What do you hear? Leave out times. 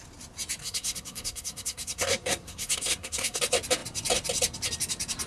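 Fine 2000-grit sanding stick rubbed over a plastic model-kit truck cab part, smoothing out the scratches left by the coarser grits.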